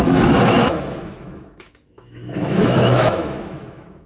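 Kitchen blender running in two bursts of about two seconds each, grinding pineapple chunks with a little water; each burst starts up and winds down again.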